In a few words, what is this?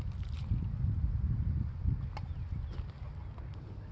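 microphone rumble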